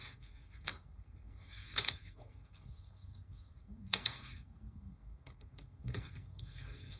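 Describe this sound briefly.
Sticker sheet and planner paper being handled.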